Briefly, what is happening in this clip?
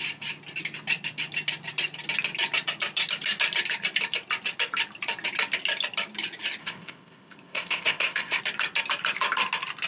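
Wire whisk beating raw eggs in a metal bowl, the wires clicking against the bowl in fast, even strokes.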